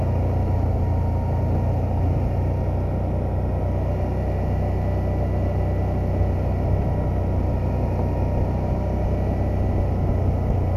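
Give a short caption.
ATV engine running at a steady cruising speed, with a low hum and a faint steady whine over it, mixed with the rumble of tyres on a gravel road.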